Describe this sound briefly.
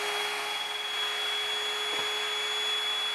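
Woodworking machines cutting timber.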